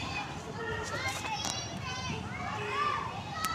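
Children's voices at a distance, calling and shouting as they play, with no clear words.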